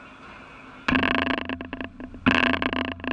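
Two loud knocks close to the microphone, about a second and a half apart, each followed by a short rattling clatter, typical of the padel court's glass-and-mesh enclosure being struck near the camera.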